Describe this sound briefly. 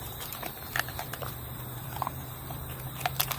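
Small dog eating from a plastic bowl.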